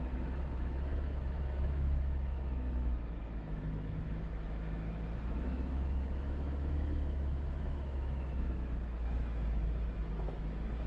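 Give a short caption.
Jeep Wrangler engine running as it drives along, a steady low rumble with the engine note rising and falling a few times.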